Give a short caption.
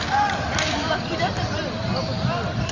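A basketball being dribbled on a hardwood gym floor, with sharp knocks from the ball and footwork and brief high squeaks. Players and onlookers call out throughout, unintelligibly, and everything echoes in the large gym.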